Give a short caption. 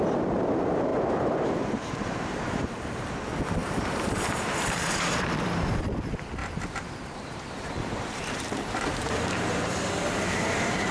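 Car driving.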